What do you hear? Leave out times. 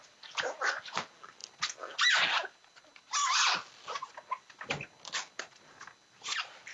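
Footsteps on a wooden hall floor, with irregular light taps, a brief rustle and a couple of short falling squeaks.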